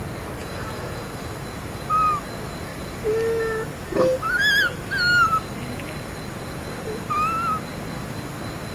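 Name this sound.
monkey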